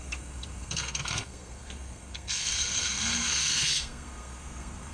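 A few sharp clicks as the fan and motor foot screws of a Mahlkönig K30 espresso grinder are set in place, then, about two and a half seconds in, a screwdriver drives a screw home with a rasping, ratcheting sound for about a second and a half.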